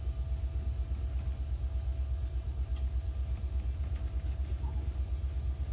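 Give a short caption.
EMD GT36HCW diesel-electric locomotive heard from its cab while running along the line.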